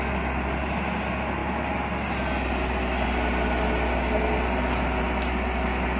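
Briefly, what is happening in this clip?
Komatsu crawler excavator's diesel engine running steadily, its low hum stepping up and down as the machine works.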